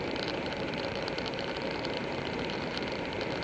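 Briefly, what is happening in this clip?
Motorcycle riding at a steady cruising speed: engine running evenly under a constant rush of wind over the bike-mounted microphone.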